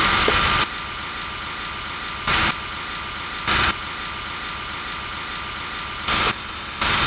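A steady hum and hiss broken by five sudden bursts of loud hiss like static, each switching on and off abruptly. The first and last bursts last about half a second or more; the middle three are shorter.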